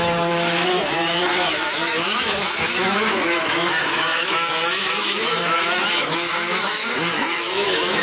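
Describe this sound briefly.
Several 1/5-scale gas RC trucks' small two-stroke engines racing together, each revving up and falling off in pitch as they accelerate and back off, their whines overlapping.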